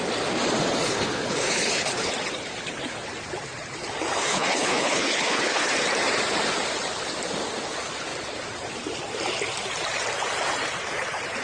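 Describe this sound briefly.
Small sea waves washing onto a sandy beach.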